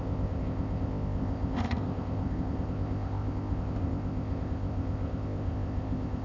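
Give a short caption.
Steady low drone with a faint held tone, like a running engine, unbroken throughout.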